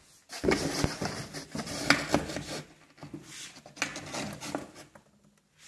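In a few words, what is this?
cardboard box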